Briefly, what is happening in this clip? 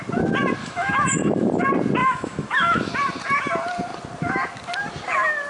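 A pack of beagles baying and yelping on a rabbit's scent trail, many overlapping calls: the dogs are running the rabbit.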